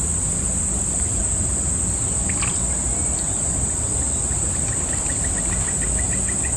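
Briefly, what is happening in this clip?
Insects droning steadily at a high pitch.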